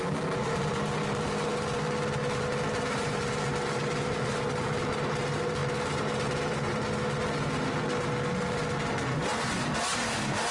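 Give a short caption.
Nissan S20 twin-cam, 24-valve straight-six on triple carburettors. First heard at the exhaust of a road-going Hakosuka Skyline GT-R, idling and being revved, its pitch rising and falling.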